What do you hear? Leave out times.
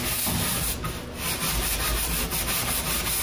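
Stiff-bristled brush scrubbing back and forth on a textured non-skid fiberglass boat deck in rapid, even strokes, working adhesive remover into spray-adhesive residue.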